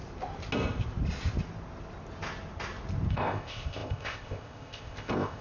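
Hand tools and parts clanking against the front hub and suspension knuckle: several separate knocks, the sharpest about a second in and near the end.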